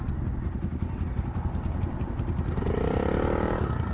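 Honda Monkey mini motorcycles riding, with steady engine rumble and wind noise. About three seconds in, an engine note rises in pitch as a bike accelerates.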